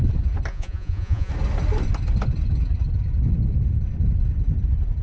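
Sailboat's inboard diesel engine idling in neutral, a steady low rumble. A few sharp clicks and a short hiss come about a half to one and a half seconds in.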